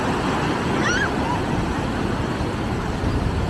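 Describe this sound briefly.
Surf washing steadily onto a sandy beach, with wind rumbling on the microphone.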